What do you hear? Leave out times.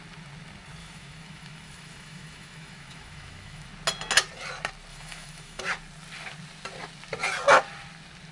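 Egg bhurji frying in a steel kadhai with a soft, steady sizzle.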